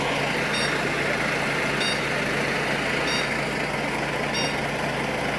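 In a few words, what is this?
fire engine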